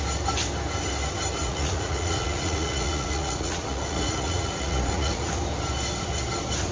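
Whole spices and seeds dry-roasting in a non-stick pan on a gas stove over a low flame: a steady low rumble, with a few faint scrapes and rattles as the pan is shaken.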